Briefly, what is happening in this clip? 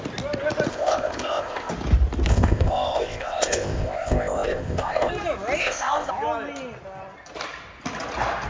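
A group of kids shouting and yelling over one another in a scramble, with low thumps and knocks from bodies and skateboards jostling.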